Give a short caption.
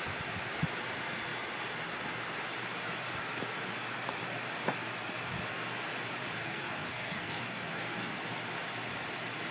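Late-summer night insect chorus of crickets.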